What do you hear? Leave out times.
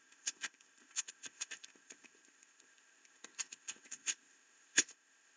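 Computer keyboard typing: irregular bursts of short key clicks.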